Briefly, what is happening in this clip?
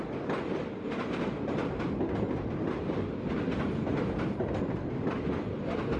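New York City subway train running past at close range, its steel wheels giving a rapid clickety-clack over the rail joints with a steady rumble.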